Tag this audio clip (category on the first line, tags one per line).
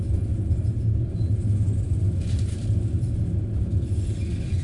Soundscapes > Urban
chatter
announcement
urbanlandscape
metro
publictransport
train
city
zoo
newcastle